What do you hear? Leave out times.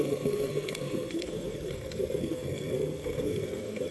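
Scuba diver's breathing heard underwater.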